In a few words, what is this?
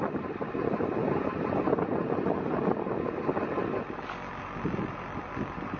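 wind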